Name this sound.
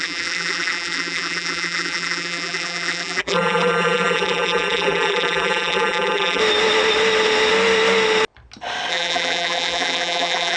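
coffee grinder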